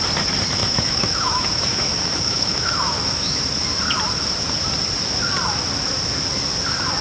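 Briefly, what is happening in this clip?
A steady high-pitched insect drone.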